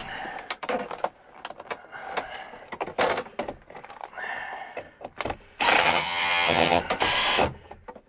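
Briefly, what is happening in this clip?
Handheld power drill running in several short bursts as it backs out screws.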